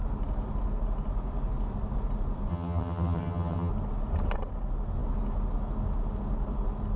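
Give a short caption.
Steady road noise of a car cruising at highway speed: a constant low rumble of tyres and engine, heard from inside the car.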